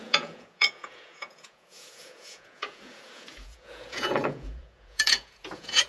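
Hand tools and metal parts clinking, knocking and scraping while the power shift control valve is worked loose from the top of a Case 1070 tractor's transmission. There are scattered sharp clicks and a longer scraping rub with a dull thump about halfway through.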